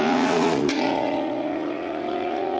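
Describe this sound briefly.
A Chevrolet Corvette's V8 accelerating hard.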